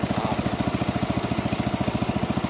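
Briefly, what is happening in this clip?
1964 John Deere 110 garden tractor's 8 hp single-cylinder Kohler engine running steadily.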